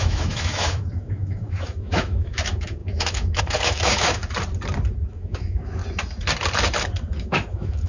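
Aluminium foil crinkling and rustling in three bouts, with small clicks, as fish is handled on foil-lined trays.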